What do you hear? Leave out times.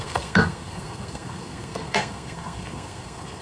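A wooden spatula stirring and folding cooked elbow macaroni into tomato sauce in a large nonstick pot.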